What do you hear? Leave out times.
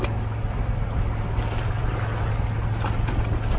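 A small fishing boat's engine running steadily as a low drone, with water and wind noise around it.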